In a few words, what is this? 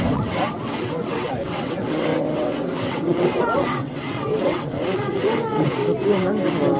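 crosscut saw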